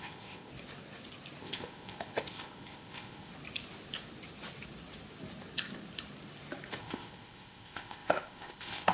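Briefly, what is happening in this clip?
Italian greyhound puppy gnawing and chewing a pig ear.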